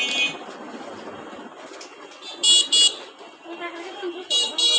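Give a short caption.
Short, high-pitched vehicle horn toots, about eight of them, some in quick pairs, over a steady murmur of people talking.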